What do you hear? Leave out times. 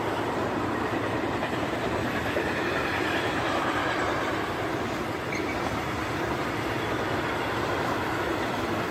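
Freight train wagons rolling past, their wheels clattering on the rails.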